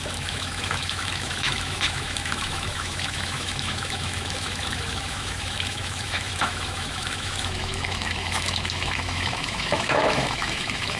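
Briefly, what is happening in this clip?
Water trickling and pouring steadily, with several sharp knocks or clatters along the way.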